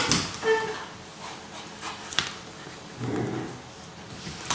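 A rubber ball hits a tiled floor with a couple of sharp knocks as a Staffordshire Bull Terrier puppy dashes after it. There is a short high yip just under a second in, then a few scattered clicks on the tiles.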